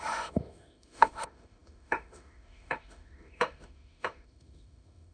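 Kitchen knife slicing a pickled cucumber on a wooden cutting board. There are about eight chops: the first two carry a short cutting sound after the knock, then single knocks on the board follow roughly every three quarters of a second, stopping about four seconds in.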